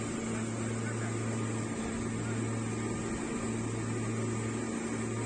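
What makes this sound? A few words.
outboard motor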